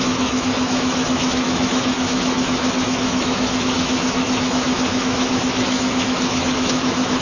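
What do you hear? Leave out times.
Gentle rain: a steady, even hiss of rainfall. Underneath it runs a single steady low humming tone, a binaural frequency tone.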